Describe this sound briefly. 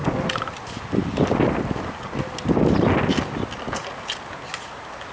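A toddler's plastic tricycle rolling on a concrete sidewalk: its hard plastic wheels make an uneven rumble, broken by many scattered clicks and knocks.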